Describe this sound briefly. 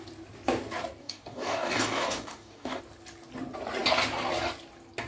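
A spoon stirring meat stew in a large aluminium pot: wet stirring and scraping in stretches, with sharp knocks of the spoon against the pot.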